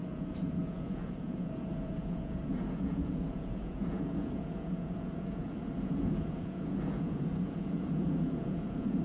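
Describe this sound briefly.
Seoul subway train running, heard from inside the car.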